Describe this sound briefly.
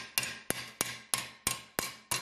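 Hand hammer striking a sheet-steel flange clamped over a hardwood form in a bench vise, folding the flange over.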